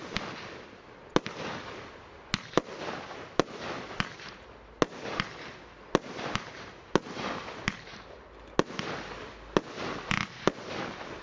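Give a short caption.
Evolution Fireworks 'Polaris', a 25-shot 30 mm consumer firework battery, firing through its shots.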